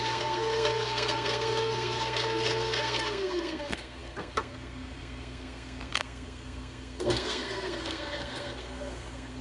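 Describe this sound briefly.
Hobart N50 stand mixer's motor and gear drive running steadily with a whine while its flat beater churns stiff cookie dough.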